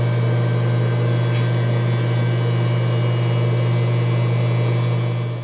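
A microwave oven running, with a loud steady low hum and the rush of its fan, while carbonized cooking residue in the chamber burns. The hum cuts off near the end as the oven stops.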